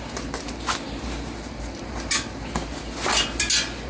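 A rubber bicycle inner tube being pulled out from inside a mountain-bike tyre and off the rim, giving a few short rubbing and scuffing sounds, the loudest two near the end.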